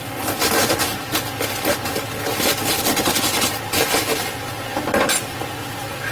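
A table knife and fork scraping and tapping against a hard surface as a crumbly lump of dried cigarette tar is broken up. It comes as a run of irregular clicks and scrapes, the sharpest right at the start and again about five seconds in.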